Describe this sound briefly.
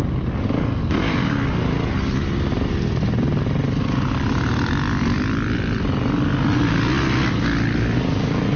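Yamaha 250 two-stroke dirt bike engine running hard and revving up and down while riding a motocross track, heard from a camera on the handlebars.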